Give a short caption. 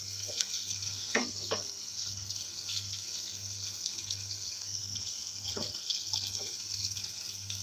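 Chicken pieces sizzling in their juices on a tawa (flat iron griddle) over a low flame, a steady hiss. Scattered short clicks and scrapes come from a slotted spatula turning the pieces on the pan.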